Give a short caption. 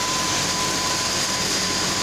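Machinery running steadily: an even mechanical noise with a constant high whine and a low hum.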